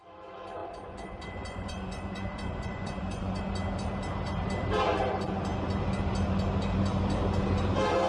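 Railroad crossing bell dinging in a rapid, even rhythm over the low rumble of an approaching diesel freight locomotive. The locomotive's horn sounds briefly about four and a half seconds in, then a louder horn blast starts near the end.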